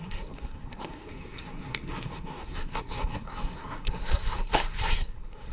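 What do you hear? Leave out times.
Kitchen knives slicing and scraping raw beef tripe against a wooden cutting board, with wet rubbing and handling of the tripe and scattered sharp knocks.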